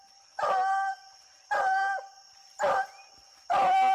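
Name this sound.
dog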